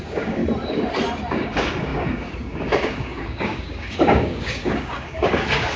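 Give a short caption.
Passenger train coaches rolling along the track: a steady running rumble with an irregular clickety-clack of wheels knocking over rail joints, heard from the coach's open doorway.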